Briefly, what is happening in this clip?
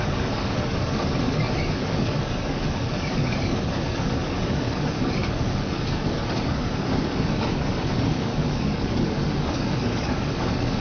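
Narrow-gauge train running, a steady rumble of wheels and engine heard from on board.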